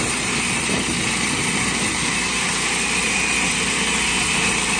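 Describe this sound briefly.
A portable band sawmill's 14 HP Kohler engine runs steadily while the band blade cuts lengthwise through a log.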